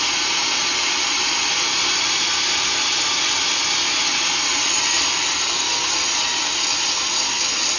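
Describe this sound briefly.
Band sawmill running steadily, its blade cutting through a teak log.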